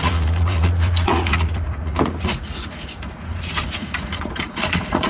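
Sharp knocks and light scraping as a BMW E92 335i's factory front-mount intercooler is worked loose and slid out from under the car: single knocks about a second in and again a second later, then a quick run of knocks near the end.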